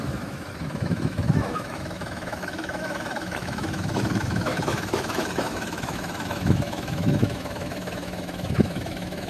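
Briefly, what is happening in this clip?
Mitsubishi Fuso Canter dump truck's diesel engine running at low speed, with a few sharp knocks.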